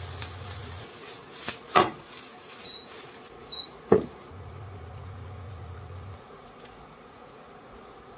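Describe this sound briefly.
Sliced onions and capsicum sizzling as they are stir-fried in a nonstick pan, under a low hum from the induction cooktop that cuts in and out several times. A few sharp knocks of the spatula against the pan stand out.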